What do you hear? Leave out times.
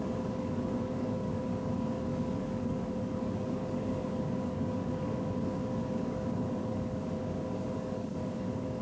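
Steady drone of an aircraft in flight, with a constant whine over a low rumble, easing slowly.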